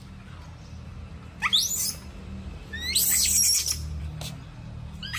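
Pet monkey giving sharp, high-pitched squeals that sweep steeply upward in pitch: one about one and a half seconds in, a louder cluster of several around three seconds in, and one more near the end.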